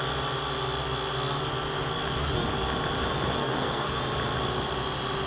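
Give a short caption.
Syma X8C quadcopter's motors and propellers running steadily in a hover, heard from a camera mounted on the drone itself: a steady whine with several held tones over a noisy rush.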